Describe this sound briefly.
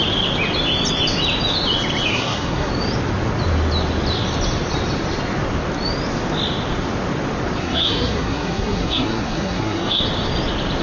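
A bird calling outdoors.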